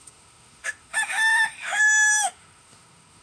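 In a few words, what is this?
rooster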